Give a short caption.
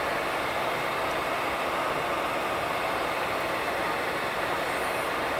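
Steady drone of a Bombardier Dash 8-Q400's two turboprop engines and propellers, heard from inside the cabin as the aircraft taxis.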